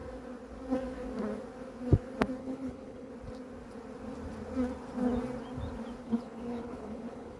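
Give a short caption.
Honeybees humming steadily in an open hive, a constant drone, with a few sharp knocks and clicks of hive parts being handled as a plastic queen excluder is laid over the frames.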